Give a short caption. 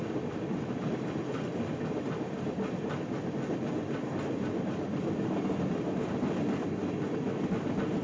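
Freight train cars rolling steadily along the track, the wheels running on the rails with no change in speed.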